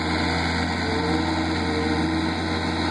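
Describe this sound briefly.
Cat 247 compact track loader's diesel engine running steadily under load while it drives a hydraulic-motor-powered King Kutter rotary brush cutter through tall grass, its pitch wavering as the load changes. The sound drops abruptly a few times and builds back up.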